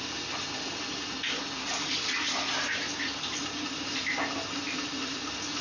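Covered steel pot of chicken masala simmering on a low gas flame, with irregular bubbling and crackling over a steady low hum.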